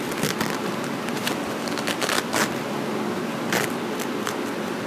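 Crinkling and tearing of a U by Kotex sanitary pad's individual wrapper as it is peeled open, in short scattered rustles.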